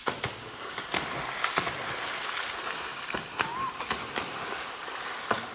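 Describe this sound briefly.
Rhesus macaques belly-flopping into a river one after another: about a dozen sharp, irregular splashes that crack like .22 rifle shots.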